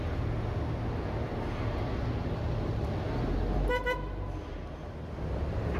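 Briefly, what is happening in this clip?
Rail vehicle rumbling steadily along.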